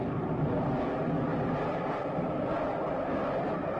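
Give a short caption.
Fighter jet engine noise, loud and steady, with a few faint held tones running through it.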